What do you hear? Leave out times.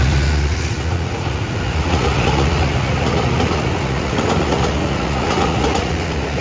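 A passing commuter train led by an EXO F59PHI diesel locomotive.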